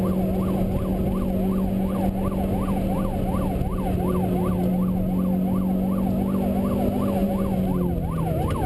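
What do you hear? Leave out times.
Renault Clio 2.0 16V four-cylinder engine, heard from inside the cabin, driven hard along a hill-climb course.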